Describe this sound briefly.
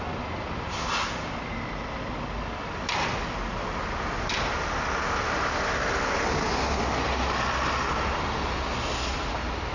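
Diesel buses in town traffic, engines running at the stop.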